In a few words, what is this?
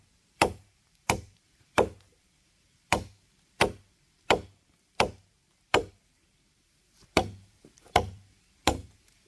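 machete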